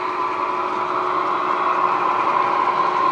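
Sound-fitted OO-gauge Class 68 model locomotive: its LokSound decoder plays a recorded Class 68 diesel engine running, through an EM1 speaker paired with flat bass speakers. The sound is steady and grows slightly louder as the loco approaches.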